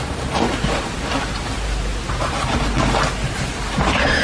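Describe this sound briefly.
Handling noise of small gear being moved about inside a fabric survival-kit pouch: a few scattered light clicks and knocks.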